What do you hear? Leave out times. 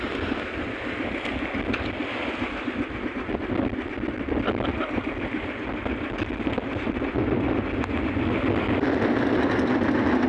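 Strong wind rushing over the microphone and rough, choppy sea washing around a small outrigger fishing boat.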